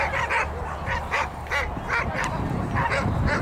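A dog barking over and over in short, sharp barks, about three a second.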